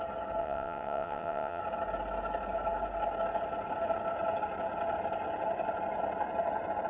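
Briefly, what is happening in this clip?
Dapol O gauge Class 08 model locomotive's DCC sound decoder playing the diesel shunter's engine sound through its small speaker as the model runs along the track: a steady, even engine note.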